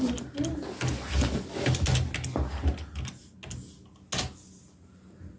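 Typing on a computer keyboard: a quick run of key clicks that thins out, then one louder click about four seconds in.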